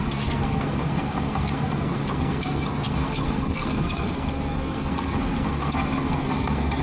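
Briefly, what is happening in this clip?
Engine of a miniature bulldozer running steadily while it works.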